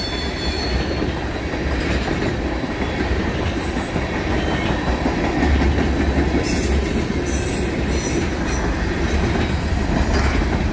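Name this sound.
train wheels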